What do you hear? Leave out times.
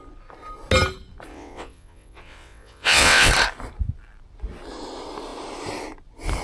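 A run of sharp metallic clinks and knocks, some briefly ringing.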